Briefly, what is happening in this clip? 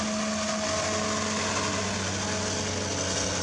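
CAT 336D2 hydraulic excavator's diesel engine running steadily as it loads a dump truck.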